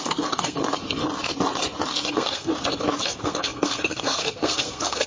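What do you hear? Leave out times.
Close-miked mouth sounds of eating peanut sauce: a dense, unbroken run of small smacks and clicks.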